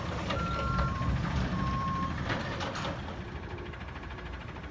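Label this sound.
garbage truck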